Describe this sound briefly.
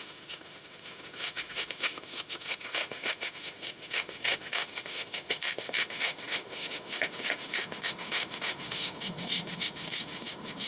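Light blue cardstock being torn by hand in many small tears along a strip, a long run of short, crisp ripping crackles.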